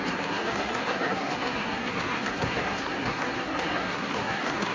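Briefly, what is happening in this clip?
A model train of MTH flatcars rolling past on the layout's track: a steady rumble of wheels with quick, uneven clicking over the rail joints.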